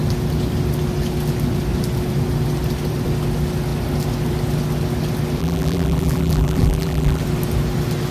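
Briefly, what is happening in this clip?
Steady rain with scattered raindrop ticks, over a constant low hum.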